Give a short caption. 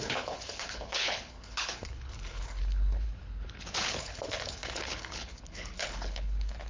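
Fabric cat tunnel rustling in irregular bursts as it is handled and a cat plays inside it, with small clicks and clinks among the rustles.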